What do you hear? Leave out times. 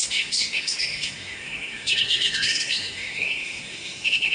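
Several songbirds singing and calling in overlapping chirps and rapid trills.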